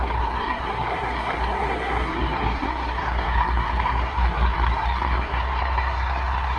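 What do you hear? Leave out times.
International 4800 dump truck's diesel engine running steadily while its dump body is lowered from the raised position.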